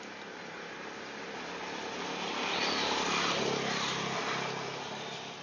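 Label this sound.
vehicle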